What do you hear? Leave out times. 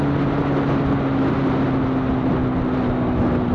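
Freshly rebuilt Yamaha RD350 two-stroke parallel-twin engine running under way.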